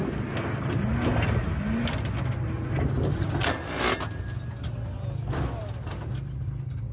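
Off-road rig's engine running hard under load as it climbs a steep dirt hill with its wheels spinning, with sharp cracks and spraying dirt around the middle.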